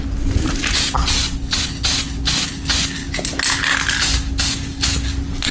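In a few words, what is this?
spray can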